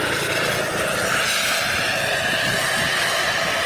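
Radio-controlled scale Bell JetRanger model helicopter flying low, its drive and rotors running steadily with a high whine whose pitch lifts slightly about one and a half seconds in.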